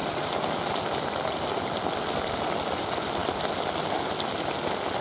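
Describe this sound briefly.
Thick sauce simmering and sizzling in a wok of cooked bird meat: a steady bubbling hiss.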